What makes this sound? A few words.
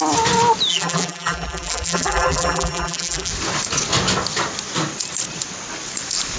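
chicken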